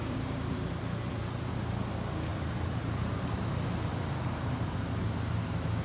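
Steady vehicle and street noise with a constant low rumble and an even hiss; nothing stands out.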